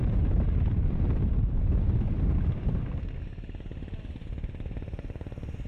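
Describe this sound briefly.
HH-60 Pave Hawk helicopter in flight, its main rotor beating in a rapid, loud pulse over the running turbine engines.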